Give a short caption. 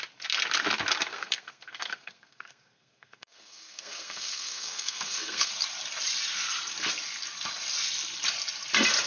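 Water running and splashing in a stainless steel kitchen sink while perilla leaves are rinsed in a metal bowl.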